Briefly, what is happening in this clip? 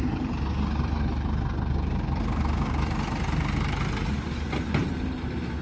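Diesel engines of a Mahindra tractor and a Caterpillar 320D3 GC tracked excavator running steadily.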